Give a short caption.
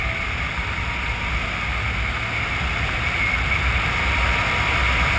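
The HobbyKing Bixler's electric brushless motor and pusher propeller, heard from the onboard camera.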